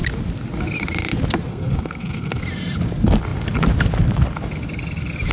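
Hands working a steel table leg, its screws and a cordless screwdriver against an MDF tabletop: scraping and rubbing with scattered sharp clicks and knocks. There is a short burst of rapid clicking about half a second in.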